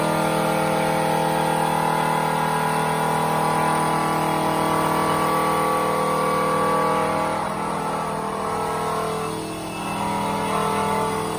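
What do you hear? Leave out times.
CNC wood-turning lathe running, its spinning wooden blank being shaved by the fixed cutter: a steady machine whine with several held tones over the rush of cutting.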